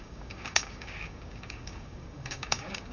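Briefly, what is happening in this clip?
A climber moving down a via ferrata: a handful of sharp, irregular clicks and knocks of gear and boots on rock.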